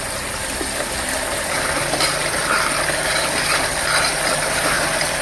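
A ladle stirring and scraping in a metal pot of thick simmering dal, over a steady frying hiss from tomato puree cooking in ghee; a low steady hum comes in about one and a half seconds in.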